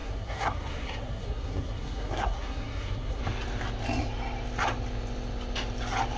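Wire potato masher pressing boiled potatoes in a plastic bowl: a few soft squishes and light taps at irregular moments, the strongest about two and a half and five seconds in, over a low steady hum.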